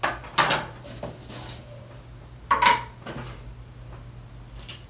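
A few scattered knocks and clatters of kitchen utensils and bowls being handled on a table, one near the middle with a short ring, over a steady low hum.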